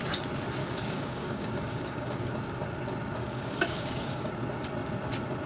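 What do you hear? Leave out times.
Scattered light metallic clicks and taps as a cast cylinder block is handled against a miniature steam locomotive's metal frame, over a steady background hum.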